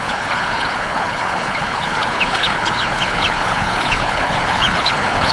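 Bald eagle calls: short, high, thin chirps that start about one and a half seconds in and come more and more often toward the end, over a steady background hiss.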